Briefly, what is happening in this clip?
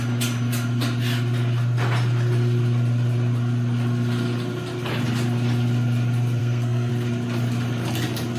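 Overhead garage door opener motor humming steadily as it raises a sectional door, with scattered clicks and clacks each time a roller bearing passes a joint where the vertical track has shifted out of line.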